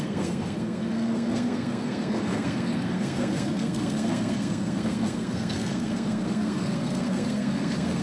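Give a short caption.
Wellington Cable Car, a cable-hauled funicular, running on its rails.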